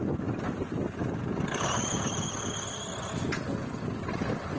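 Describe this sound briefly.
Diesel tractor engines running under load as front-end loaders dig into and lift soil.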